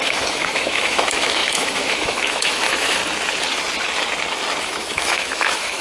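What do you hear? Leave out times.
Caloi XRT mountain bike rolling over a dusty gravel road.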